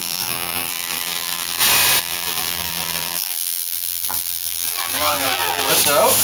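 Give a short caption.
Compressed air hissing steadily through an air chuck into a tire's valve stem with the valve core removed, inflating the tire to seat its bead on the rim.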